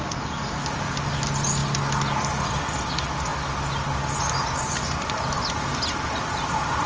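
Chaffinch pecking at birdseed on a wooden stump: a run of small, irregular ticks and taps. Short high chirps from other small birds come through a couple of times, over a steady low hum.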